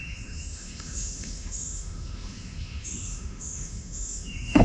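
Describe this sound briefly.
Several birds chirping and calling over and over, over a steady low rumble.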